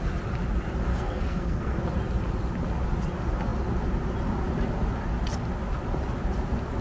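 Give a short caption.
Outdoor ambience: a steady low rumble with a few faint ticks.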